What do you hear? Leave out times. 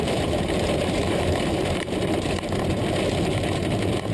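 Hail pelting the roof and windshield of a Mitsubishi Lancer sedan, heard from inside the cabin as a dense, steady clatter of small impacts.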